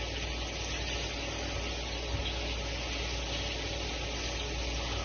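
Pork chops frying in butter in a pan: a steady sizzling hiss over a low, steady hum.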